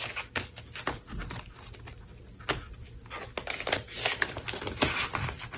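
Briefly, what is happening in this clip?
Paper banknotes and cash envelopes being handled: irregular rustling and crinkling with small sharp clicks of paper.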